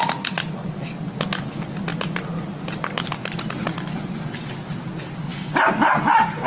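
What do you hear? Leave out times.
Dog barking in play.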